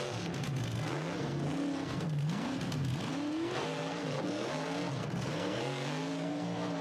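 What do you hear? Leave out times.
Rock bouncer buggy's engine revving hard on a hill climb.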